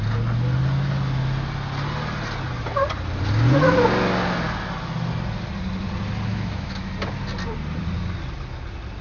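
Jeep Gladiator's engine pulling the truck up a steep slickrock ledge, its revs rising and falling about half a second in and again more sharply about three and a half seconds in, then settling to a steady pull. Someone laughs over the revving.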